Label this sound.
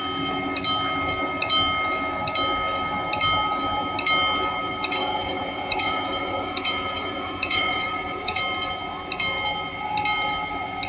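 level crossing bell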